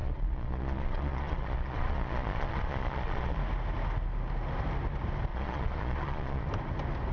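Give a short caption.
A car driving in heavy rain, heard from inside the cabin: a steady low rumble of the car on the wet road, with rain falling on the car. No sudden cracks or claps of thunder stand out.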